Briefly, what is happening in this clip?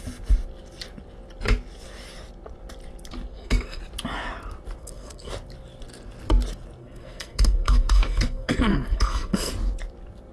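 Close-up chewing and mouth sounds of people eating, with scattered sharp clicks of cutlery on ceramic bowls.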